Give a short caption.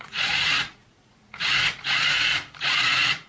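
Ryobi cordless drill with a small drill bit spinning in five short bursts, each winding up with a rising whine, as the bit is pressed into the head of a stripped Phillips laptop screw to bite into it.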